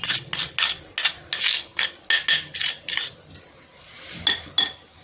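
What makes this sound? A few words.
spoon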